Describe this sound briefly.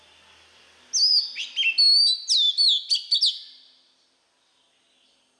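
Male oriental magpie-robin singing.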